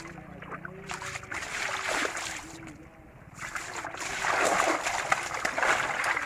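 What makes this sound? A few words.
water splashing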